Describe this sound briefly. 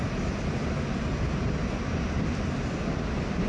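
R46 subway train running along the track: a steady low rumble of wheels and motors.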